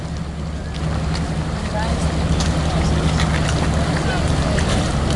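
A boat engine drones steadily, growing louder about a second in, with people talking and wind on the microphone.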